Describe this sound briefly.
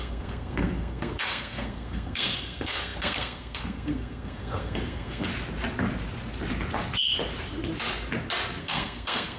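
Duelling LED lightsabers' polycarbonate blades clacking against each other in quick runs of sharp hits, with footsteps on a wooden floor.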